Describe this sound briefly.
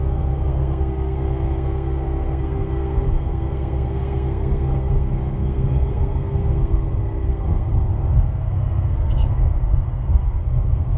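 Car driving: a steady low rumble of engine and road noise.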